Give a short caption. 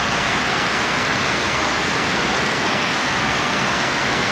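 Loud, steady plastic bottle recycling machinery noise.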